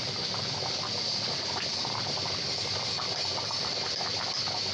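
Goat meat korma gravy boiling hard in a cooking pot over high heat: steady bubbling with scattered small pops.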